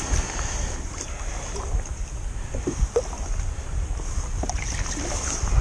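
Wind rumbling on the microphone over light water lapping at a kayak, with a small splash at the start as a redfish is let go over the side and a few faint knocks.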